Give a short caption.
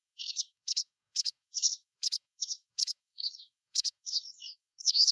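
White wagtail calling.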